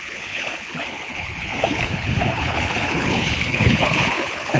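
Small waves washing steadily on the shore, with a low irregular rumble that grows louder from about one and a half seconds in.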